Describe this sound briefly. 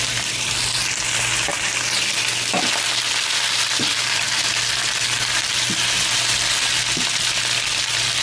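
Precooked chicken breast strips sizzling steadily in a nonstick frying pan, with a handful of sharp clicks from a metal fork knocking against the pan as the strips are turned.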